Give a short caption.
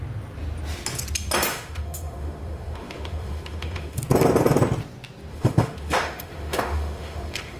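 Metal clinks, knocks and scrapes of locking pliers and small steel parts being handled on an old electric chainsaw's gear housing.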